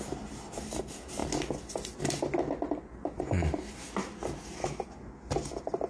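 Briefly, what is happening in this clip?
Fingers scratching, rubbing and picking at a cardboard box and its paper sleeve, with paper rustling and irregular small clicks.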